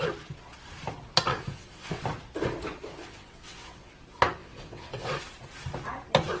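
Metal spatula stirring taro leaves in coconut milk in a stainless steel pan: soft, irregular scraping and knocking against the pan, with a few sharper metallic clinks.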